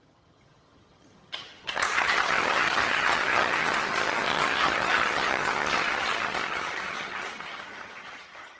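Audience applauding. A single clap about one and a half seconds in, then the clapping swells at once and fades out toward the end.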